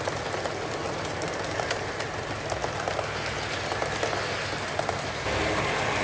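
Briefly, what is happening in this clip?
HO-scale model train running on the layout's track: a steady rolling rumble with scattered clicks of the wheels over rail joints.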